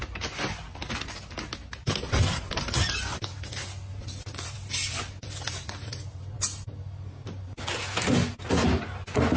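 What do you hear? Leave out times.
Hands unpacking fruit: crinkling plastic bag and rustling foam mesh sleeves, with many small clicks and knocks of fruit and cardboard boxes being handled.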